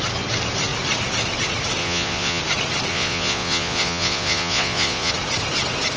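Small knife blade whittling a wooden stick, shaving off thin curls: a run of soft, short scraping strokes, several a second.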